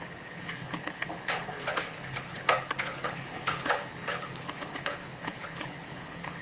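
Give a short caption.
Irregular small taps, ticks and scratches from a kitten playing with a string toy on a sisal-wrapped cat tree with wooden platforms.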